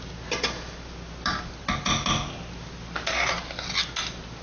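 Metal spoons clinking and scraping against a stainless steel mixing bowl while cookie dough is scooped out: about seven short, separate clinks, the strongest a little over two seconds in.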